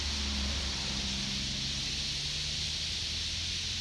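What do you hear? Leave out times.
Dense, continuous chattering of a huge flock of small birds massed in trees, thought to be sparrows. So many call at once that it blends into a steady, high, hiss-like din.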